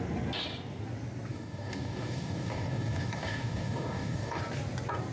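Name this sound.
metal spatulas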